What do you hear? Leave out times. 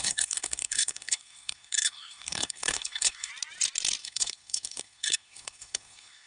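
Plastic and paper being handled.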